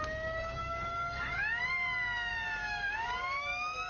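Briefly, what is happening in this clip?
A mechanical siren winding up from a low pitch to a steady wail.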